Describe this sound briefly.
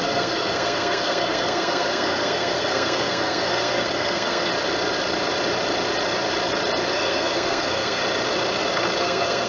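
Appion self-contained refrigerant recovery machine running steadily, its compressor pulling R-410A out of an air conditioner's line set and evaporator into a recovery tank.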